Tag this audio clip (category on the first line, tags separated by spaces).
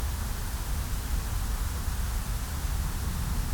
Soundscapes > Nature
field-recording raspberry-pi